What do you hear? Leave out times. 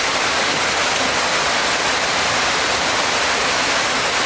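Steady, even sizzling hiss from prawns grilling on a wire mesh over hot charcoal, with no pops or crackles.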